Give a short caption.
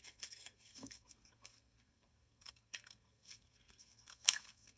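Paper strips being cut with scissors and handled: irregular snips, rustling and crinkling in short bursts.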